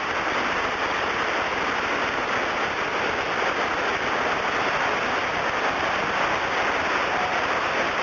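Steady rush of flowing water in a canyon: a continuous even hiss with no separate splashes or knocks.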